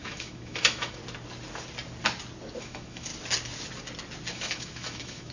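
Cardboard jigsaw puzzle pieces handled and pressed together on carpet: scattered soft taps and rustles, the sharpest about half a second in.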